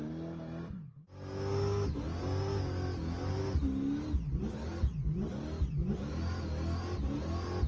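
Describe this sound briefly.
Car engine revved hard again and again during a burnout, heard from inside the cabin, its pitch rising and falling with each rev.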